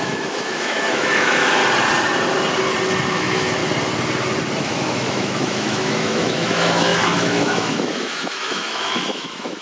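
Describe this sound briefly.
Steady drone of a motor engine with a low hum.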